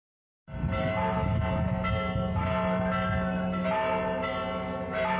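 Church bells ringing, a quick run of repeated strokes that starts about half a second in after a brief silence.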